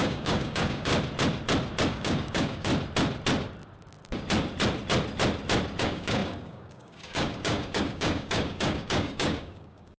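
Shipboard Mk 38 25 mm deck gun firing steady, evenly spaced single shots at about four a second, in three strings with short breaks between them, each shot ringing out over the water. The firing cuts off abruptly near the end.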